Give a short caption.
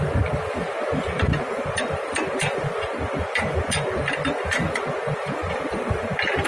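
Irregular light clicks and metallic taps.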